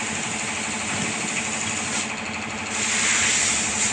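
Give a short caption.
An engine running steadily.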